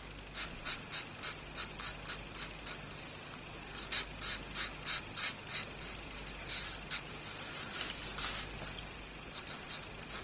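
Stampin' Blends alcohol marker nib scratching on cardstock as it colours in, in quick short back-and-forth strokes of about four a second, coming in runs with brief pauses.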